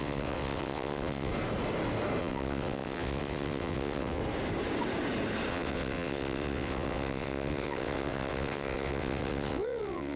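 Double-stack intermodal freight train's loaded well cars rolling past close by: a loud, steady rumble and rattle of steel wheels on the rails. Near the very end a brief pitched tone falls away.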